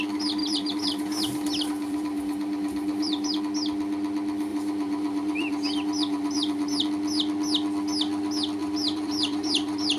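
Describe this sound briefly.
Baby chicks peeping.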